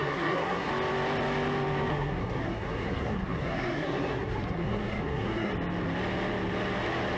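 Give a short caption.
SportMod race car's V8 engine running hard, heard from inside the car. The revs drop and climb back several times as the throttle is lifted for the turns and reapplied on the straights.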